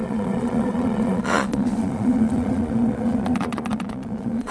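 Hands squelching marinated fish fillets in a plastic bowl and dredging them through dry cornmeal fish-fry mix, with a short swish about one and a half seconds in and another near the end. A steady low hum runs underneath.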